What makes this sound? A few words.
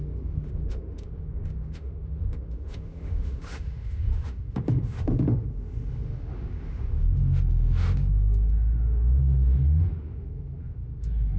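drill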